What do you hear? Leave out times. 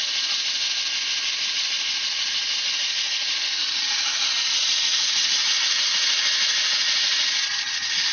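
Electric diamond core drill on a stand-mounted rig, its core bit spinning and cutting into concrete: a continuous loud motor whine with a grinding hiss, shifting slightly in tone now and then.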